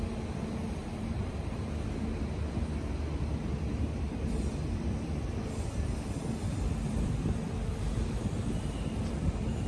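A vehicle running with a steady low rumble and a steady hum.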